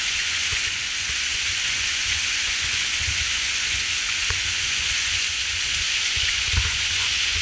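Small waterfall spilling over a rock face into a shallow pool: a steady, even hiss of falling water, with an uneven low rumble underneath and a brief thump about six and a half seconds in.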